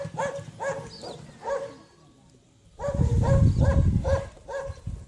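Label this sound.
animal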